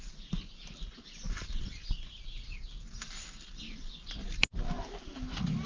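Birds chirping, with a few sharp knocks. The sound drops out abruptly for a moment about three-quarters of the way through.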